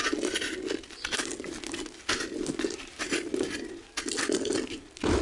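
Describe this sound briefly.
Hands crushing and crumbling dry, gritty sand-cement lumps: irregular crunching and crackling of breaking grains and chunks.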